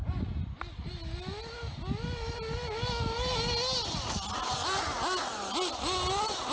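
RC buggy's motor whining: the pitch climbs about a second in and holds steady, then rises and falls in quick throttle blips about twice a second.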